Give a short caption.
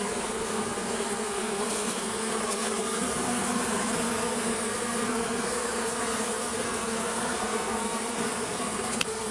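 Bees buzzing in a steady, continuous drone of many wings.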